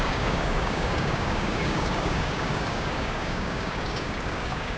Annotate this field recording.
La mer et quelques oiseaux. ambience vide. Sea and somes birds.Quiet soundscape. April 2019.